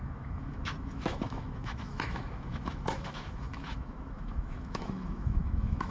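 Tennis ball being struck back and forth in a rally on a clay court: a string of sharp pops from racket strikes and ball bounces, the loudest about a second in and about two and a half seconds in.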